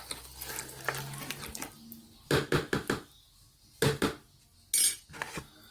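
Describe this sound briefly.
Chicken being stirred through a thick yogurt-and-masala marinade in a bowl.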